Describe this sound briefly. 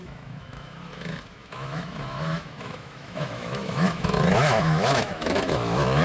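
Enduro dirt bike engines revving hard and falling back again and again, with short quieter spells between the bursts of throttle.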